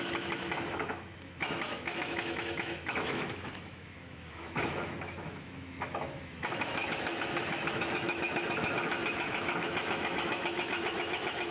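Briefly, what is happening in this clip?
Hydraulic breaker on a Volvo EC330BLC excavator hammering rock in a rapid, even stream of blows.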